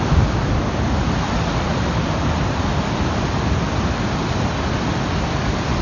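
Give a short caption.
Steady rushing of a waterfall: an even roar of water with no breaks.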